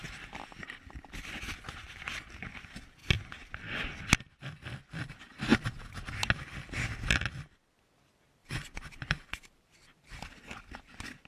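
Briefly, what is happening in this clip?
Handling noise: a camera being rubbed, scraped and knocked as it is moved about on a tabletop.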